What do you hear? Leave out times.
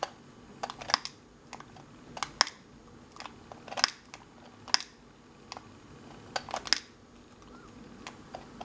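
Push-button switch of a battery-powered LED puck wall light clicking under a fingertip: about thirty sharp clicks at uneven intervals, some in quick pairs. The switch is being pressed over and over because it is not catching easily.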